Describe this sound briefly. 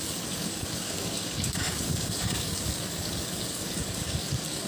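Sliced onions sizzling steadily in hot oil in a wok, stirred with a spatula that scrapes and taps the pan now and then. The onions are being sautéed only until their raw flavour goes, not browned.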